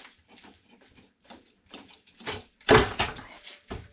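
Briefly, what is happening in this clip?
Irregular clatter, knocks and scrapes of metal tools and parts being handled during work on an old 5-ton hydraulic bottle jack.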